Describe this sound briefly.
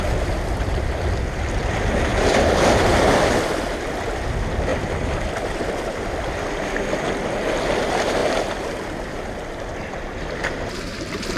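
Heavy rushing water of a dam tailrace, churning current from the spillway release, as a steady wash of noise with a few louder swells. Wind buffets the microphone at times.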